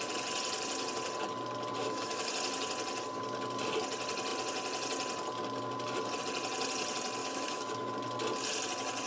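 Drill press running steadily while a carbide-head barrel trimmer cuts the end of a pen blank down to its brass tube. A steady motor whine runs throughout, with a higher cutting hiss that swells and fades every second or two.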